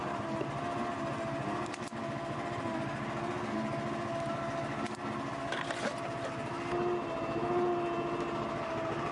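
Lobster boat's engine running steadily, a drone whose pitch wavers slightly, with a few short clicks about two and six seconds in.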